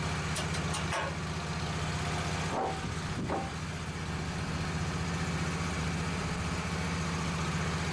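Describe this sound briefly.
Wood-Mizer LT15 sawmill's engine running steadily, not cutting.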